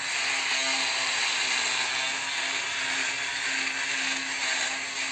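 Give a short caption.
Braun Series 3 ProSkin 3010s electric foil shaver running steadily with a constant buzz while cutting two-day stubble on the cheek and upper lip.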